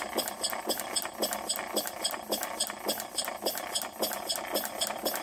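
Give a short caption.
Model Corliss steam engine running, its valve gear and exhaust beating out a rapid, even rhythm.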